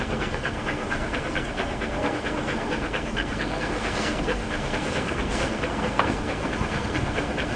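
A mother dog panting rapidly and evenly, open-mouthed, while her newborn litter nurses from her.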